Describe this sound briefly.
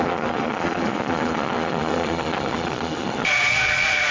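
Oxy torch flame hissing with crackling as scrap brass is melted in a crucible and poured into a mould.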